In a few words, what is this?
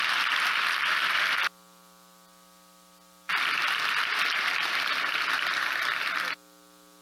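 audience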